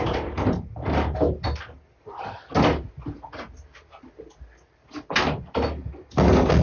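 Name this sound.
pet carrier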